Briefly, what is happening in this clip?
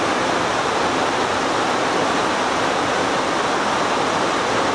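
Cascading waterfall on a mountain river, white water pouring over boulders into a pool in a steady, unbroken rush that is bright and hissing rather than deep.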